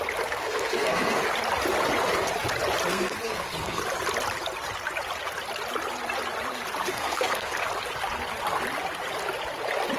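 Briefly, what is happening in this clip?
Shallow pond water splashing and sloshing as a bamboo polo fish trap is pushed into the water and hands rummage inside it, feeling for fish.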